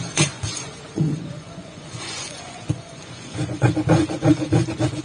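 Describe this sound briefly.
A plastic ruler and ballpoint pen are handled on a sheet of paper.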